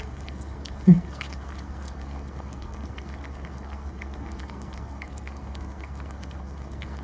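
Small Pomeranian-Chihuahua mix dog gnawing a chew stick held in a hand: a run of faint, irregular clicks and crunches. A brief low vocal sound comes about half a second in.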